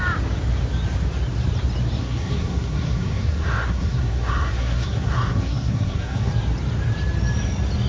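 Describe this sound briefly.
Birds calling over a faint, low, steady rumble.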